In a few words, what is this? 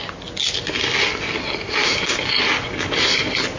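cracker chewing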